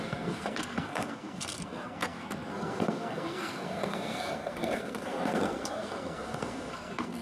Walking Holme Skate Ramp
Skate boards, BMXers and scooters jumping over a tabletop with a halfpipe at each side.